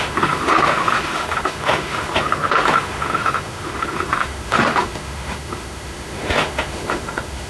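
SmartyKat Hot Pursuit cat toy running: a faint small-motor whir as the hidden wand sweeps under the nylon cover, with irregular scratchy rustles and ticks. A few louder rustles come about a half, two and a half and four and a half seconds in.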